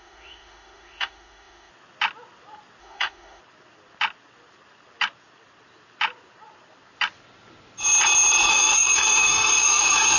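Ticking once a second, seven ticks, then about eight seconds in a mechanical twin-bell alarm clock goes off with a loud, steady ringing that stops just before the end.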